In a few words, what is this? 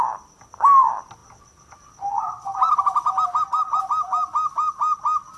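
zebra dove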